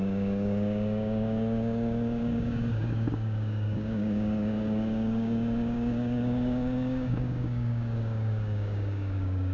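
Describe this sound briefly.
Motorcycle engine heard from the rider's seat while riding a winding road.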